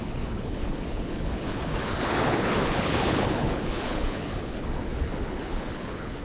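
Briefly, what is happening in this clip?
Ocean surf: a wave breaks and washes in.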